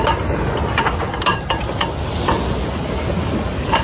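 A series of about seven light, sharp clicks and taps at uneven intervals, the strongest about one and a half seconds in, over a steady low background hiss.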